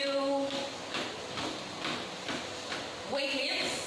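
A person's voice in short phrases near the start and again near the end. Under it are soft, regular thuds of footsteps on a treadmill belt, about two a second.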